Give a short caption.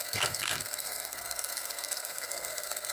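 A steady faint hiss with a few sharp mechanical clicks.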